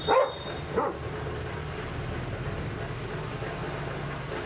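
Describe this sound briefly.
A dog barking in short single barks, about a dozen at irregular intervals, over a steady low background rumble.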